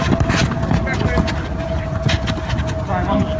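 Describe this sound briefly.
Footballers shouting across the pitch.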